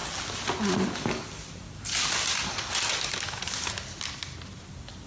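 Rustling and crinkling of things being handled, as of bags or paper, with scattered small clicks and the busiest stretch about one and a half to two and a half seconds in. A short low murmur comes about half a second in.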